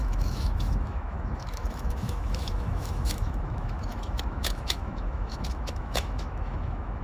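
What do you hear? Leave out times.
Fillet knife cutting a striped bass fillet away from the backbone and ribs: irregular small clicks, crackles and scrapes as the blade works along the bones, over a steady low rumble.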